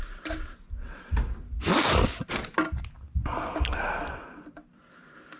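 Handling a plastic furnace condensate trap and its rubber hose coupling: scattered knocks, clicks and rubbing, with one short, loud rushing burst about one and a half seconds in.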